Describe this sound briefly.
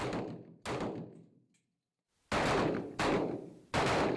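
Handgun shots.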